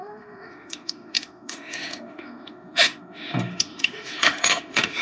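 A metal spoon clicking and scraping against a ceramic mug while cake is eaten from it, with chewing and mouth sounds. The clicks are sharp and scattered, and the loudest come close together near the end.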